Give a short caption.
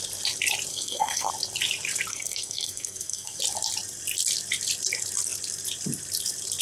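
Tap water running from a gooseneck faucet into a ceramic basin and splashing as hands scrub soapy feet.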